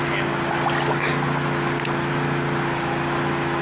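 Steady low mechanical hum, with a few short sharp clicks roughly a second apart.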